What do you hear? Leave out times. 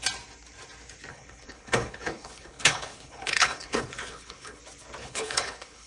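Ribbon cables and power connectors being worked loose and pulled out of a computer case: scattered plastic clicks and knocks over a rustle of cable handling.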